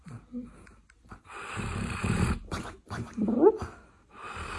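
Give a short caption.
A yellow Labrador retriever snoring and snuffling in its sleep.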